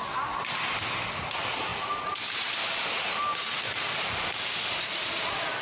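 Scattered sharp knocks of roller hockey sticks hitting the hard rink floor, about one a second, echoing through a large sports hall over a steady background hubbub.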